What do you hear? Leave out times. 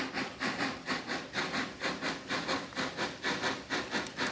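Narrow-gauge steam locomotive exhaust chuffing as the freight train works in.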